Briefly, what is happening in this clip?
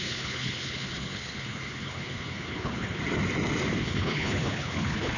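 Traffic on a wet, flooded highway: a steady hiss of tyres and spray through standing water.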